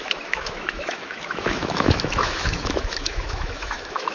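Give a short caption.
Shallow stream rippling over stones, with splashing and small knocks as a small trout is grabbed by hand from the water.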